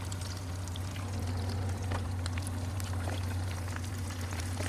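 Flour-tortilla flautas deep-frying in a skillet of oil heated to about 360°F: a steady sizzle full of small pops and crackles, with a low steady hum underneath.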